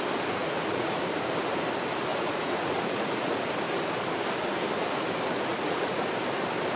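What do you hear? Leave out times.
A small waterfall pouring over a rock ledge into a plunge pool: a steady, unbroken rush of falling and splashing water.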